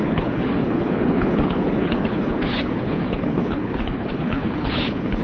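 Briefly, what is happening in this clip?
A shovel digging in sand, heard as a few short, irregular scrapes over a steady rushing background noise.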